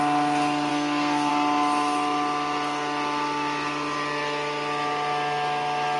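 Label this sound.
power tool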